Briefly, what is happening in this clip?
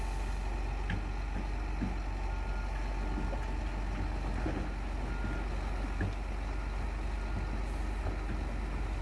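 Heavy diesel earthmoving machinery running steadily under load.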